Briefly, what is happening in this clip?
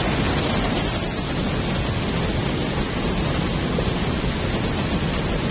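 Small mountain waterfall.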